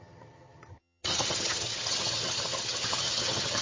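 About a second of faint room hum, then a cut to a steady crackling sizzle and bubbling from pans on an induction hob: sausage slices frying beside spaghetti boiling in oat milk.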